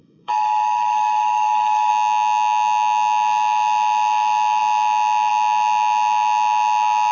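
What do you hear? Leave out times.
Emergency Alert System attention signal: the two-tone 853 and 960 Hz alert tone, heard through a TV's speaker.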